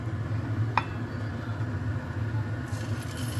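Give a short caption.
Fish roe frying in oil in a non-stick pan: steady sizzling with scattered crackles over a low hum.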